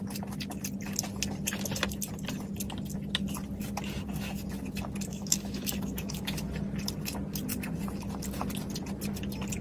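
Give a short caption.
Chewing and mouth sounds of two people eating french fries, a dense run of small clicks and soft crunches, over a steady low hum.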